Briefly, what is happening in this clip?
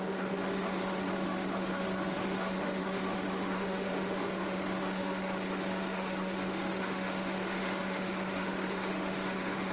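Rotary A4 paper cutting machine with circular slitting knives running steadily: a continuous machine hum with a constant low tone over a rushing mechanical hiss.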